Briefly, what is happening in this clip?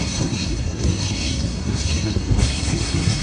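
Loaded coal hopper cars of a freight train rolling past, a steady rumble of steel wheels on rail, with thin high-pitched wheel squeal coming and going.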